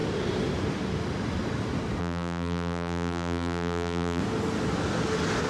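South Western Railway Class 450 Desiro electric multiple unit running past, a steady rumble of wheels on rail with a faint steady hum, swelling a little about five seconds in.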